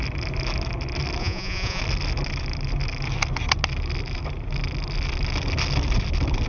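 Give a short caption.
A car on the move: a steady low rumble of engine and road noise.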